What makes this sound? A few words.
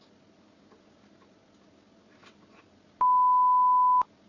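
beep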